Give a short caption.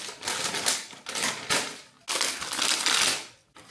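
Groceries being unpacked onto a stone kitchen countertop: repeated knocks of a glass bottle and packets being set down, between stretches of rustling packaging.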